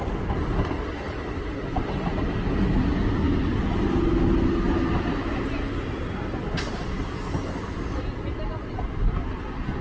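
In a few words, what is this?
train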